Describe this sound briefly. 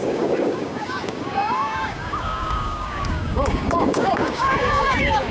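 Players and spectators shouting across a soccer field in drawn-out calls.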